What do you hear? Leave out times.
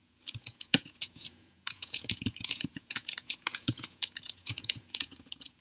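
Typing on a computer keyboard.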